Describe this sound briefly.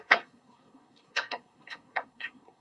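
Ohmeda OmniBed infant bed's rotary control knob clicking as it is turned to dial in the baby's weight: about a dozen short clicks in irregular clusters.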